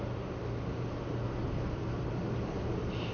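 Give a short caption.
Steady running noise of an Amtrak passenger coach rolling along the track at speed, heard from inside the car, with a constant low hum and a faint click or rattle now and then.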